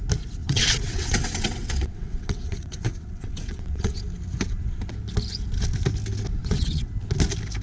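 Wind rumbling on the camera microphone, with a BMX bike rolling on concrete and scattered sharp clicks and knocks.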